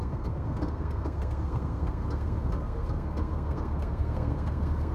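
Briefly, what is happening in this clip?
A moving road vehicle's engine running steadily with tyre and road noise.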